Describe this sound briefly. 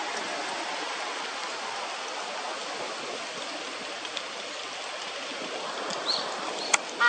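Large-billed crow giving short, harsh calls.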